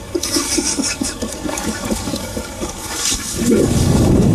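A man laughing in a quick run of chuckles. About three and a half seconds in comes a loud thump, then a steady low rumble.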